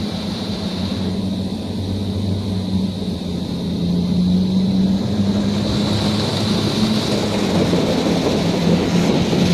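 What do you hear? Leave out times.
Spray from a Mark VII AquaJet XT automatic car wash drumming on a car's body and glass, heard muffled from inside the cabin, over a steady low hum.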